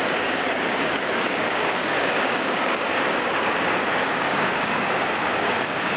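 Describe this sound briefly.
Freight train of tank wagons passing close by, a steady rushing noise of steel wheels rolling on the rails.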